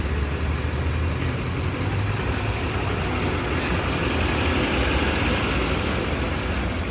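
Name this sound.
car engine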